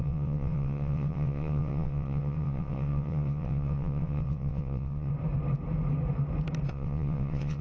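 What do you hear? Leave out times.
Steady wind rush and road noise on a bicycle-mounted camera's microphone while riding at speed, with a strong low rumble throughout.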